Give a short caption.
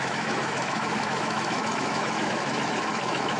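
An engine running steadily, with a noisy rush over its hum.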